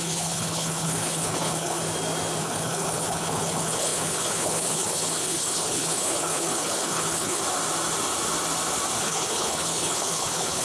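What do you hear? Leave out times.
Turbofan engines of a Boeing 737 business jet running as it taxis on the apron.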